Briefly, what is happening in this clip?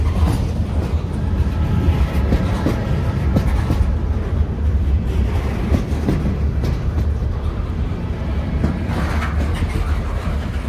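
Freight train cars rolling past at close range: a steady low rumble of steel wheels on rail, with short clicks as the wheels cross rail joints.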